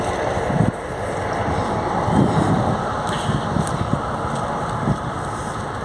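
Wind buffeting a phone's microphone outdoors: an uneven low rumbling rush with several stronger gusts.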